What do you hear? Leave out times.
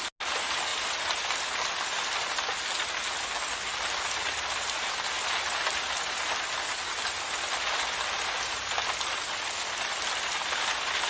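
Steady rain falling, an even, dense hiss of drops.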